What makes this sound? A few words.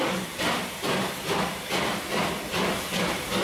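freight train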